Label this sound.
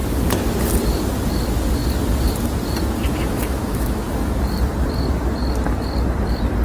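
cricket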